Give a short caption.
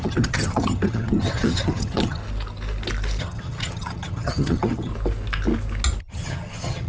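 Close-miked eating sounds: wet, sticky squishing of spicy fried rice and noodles handled by bare fingers, chewing and mouth smacks, and a fork clicking on a steel plate, as many small irregular crackles and clicks.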